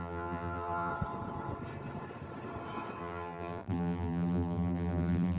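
Locomotive air horn sounding one long chord for about four seconds. Then, after a sudden cut, a steady low engine rumble with wind noise.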